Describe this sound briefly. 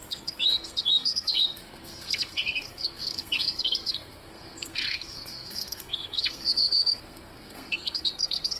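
Caged blue-headed robin (robin kepala biru) singing.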